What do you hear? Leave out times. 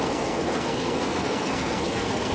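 Express passenger train passing close by, its air-conditioned coaches' wheels running over the rails.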